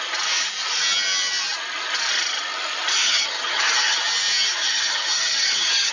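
Angle grinder's abrasive disc grinding the steel edge of a leaf-spring machete blade: a rough, high rasping that swells and dips as the disc works along the blade, cutting out briefly just before the end.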